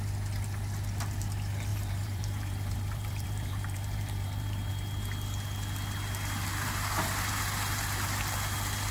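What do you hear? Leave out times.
Water pouring and trickling off an autonomous underwater vehicle's hull into the sea as its launch cradle lifts it level. Under it runs a steady low machine hum, with a few short metal knocks.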